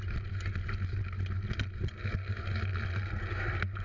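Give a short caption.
Wind rumble and bike rattle on a frame-mounted action camera as the bicycle rolls down a wooden run-in ramp, with frequent sharp clicks and knocks from the bike and ramp.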